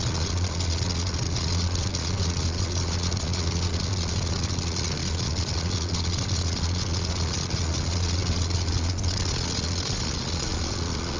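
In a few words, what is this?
race car engine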